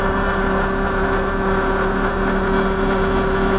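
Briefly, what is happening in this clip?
Cummins 6CTA 8.3 diesel engine idling steadily just after being started, heard from the driver's seat as an even hum.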